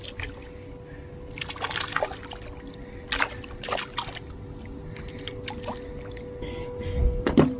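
A hooked fish splashing and thrashing at the water's surface beside a boat as it is reeled in: several separate splashes, the loudest close to the end as it is lifted out of the water, then the sound cuts off abruptly. A steady faint hum runs underneath.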